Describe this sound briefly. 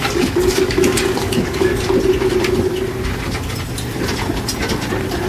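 Light clicking and tapping of a sugar glider moving about a wire cage.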